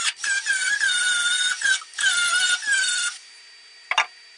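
Small angle grinder grinding welds flush on a steel patch panel, a high whine in three passes that dips in pitch as each pass bites, stopping about three seconds in. A short click follows near the end.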